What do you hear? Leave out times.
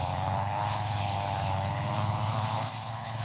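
Backpack brush cutter's engine running hard while cutting tall, thick grass.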